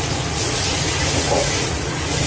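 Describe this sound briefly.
Steady hiss of food steaming and sizzling in a covered frying pan over a gas flame.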